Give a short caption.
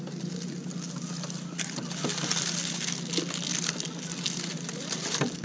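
Radio-controlled scale crawler truck with a Toyota Tacoma body driving over loose dirt and rocks. Its electric drivetrain gives a steady low hum.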